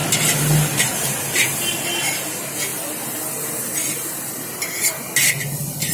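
Chow mein noodles and cabbage sizzling in a large wok over a gas flame, with a metal spatula scraping and clacking against the pan in short strokes. A low hum runs underneath.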